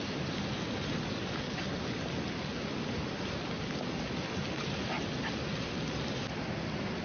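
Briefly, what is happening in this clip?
Food frying in oil in a pan over an open fire: a steady sizzle with a few small pops.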